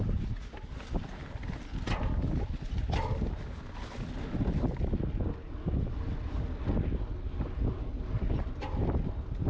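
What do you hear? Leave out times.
Mountain bike ridden over a dirt trail: steady tyre rumble with frequent knocks and rattles of the bike over bumps.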